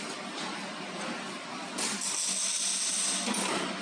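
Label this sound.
plastic sheet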